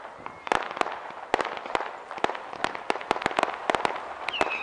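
Fireworks crackling and popping: rapid, irregular sharp bangs, several a second, growing denser. A high steady whistle sets in near the end.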